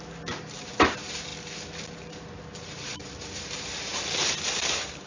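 Black plastic wrapping rustling and crinkling as a handbag is pulled out of it, with a sharp tap about half a second in; the rustling grows louder near the end.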